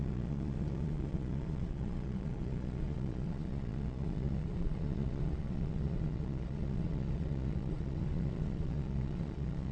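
Steady low mechanical hum that stays at one level throughout, with no breaks or changes.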